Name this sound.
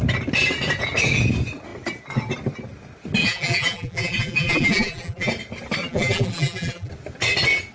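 glass bottles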